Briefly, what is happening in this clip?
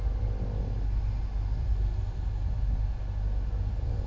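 Steady low rumble of a moving passenger train, heard from inside the coach at an open window, with no clear rhythm of wheel clacks.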